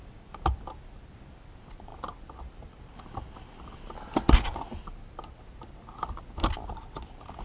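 A small flathead screwdriver and fingers prying at the plastic housing and clips of a 1984 Mercedes 300SD's climate control unit, giving scattered small clicks, scrapes and crackles, with a sharper click about four and a half seconds in.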